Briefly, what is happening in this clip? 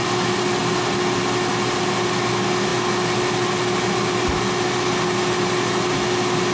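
T-fal air fryer running at 180°, its fan blowing a steady whoosh with a constant hum.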